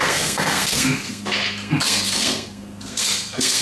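Steel tape measure being pulled out and held against the ceiling, giving a few short scrapes and clicks of the blade and case.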